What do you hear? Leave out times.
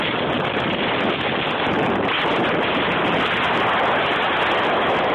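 Small motorboat under way at speed.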